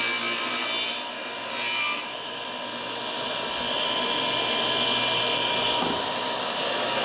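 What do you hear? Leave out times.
Table saw running and ripping half-inch marine plywood into strips.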